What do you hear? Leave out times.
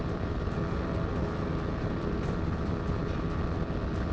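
Yamaha R15 V3's 155 cc single-cylinder engine held at high revs in sixth gear near top speed, around 135–139 km/h, as a loud, steady drone.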